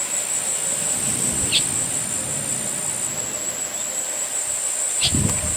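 Insects trilling steadily at a high pitch, with a few short bird chirps. A brief low rumble comes just before the ambience drops suddenly in level near the end.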